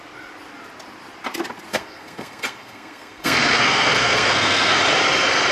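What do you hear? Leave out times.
Electric food processor mincing meat.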